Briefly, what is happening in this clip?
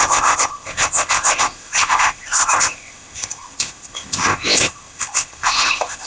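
Pencil drawing on paper: faint scratching in runs of quick short strokes, with brief pauses between them.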